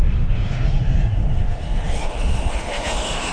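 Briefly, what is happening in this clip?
Sebart mini Avanti S jet model's 90 mm WeMoTec Midi Evo electric ducted fan, driven by a HET Typhoon motor, in flight.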